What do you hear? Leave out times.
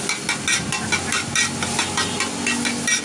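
Eggs frying on a hot iron tawa with a steady sizzle.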